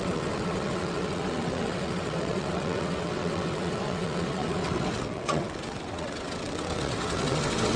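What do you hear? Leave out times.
Tractor engine running steadily.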